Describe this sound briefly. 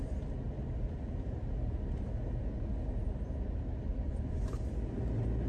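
Jeep Rubicon driving at road speed, heard from inside the cab: a steady engine and tyre rumble.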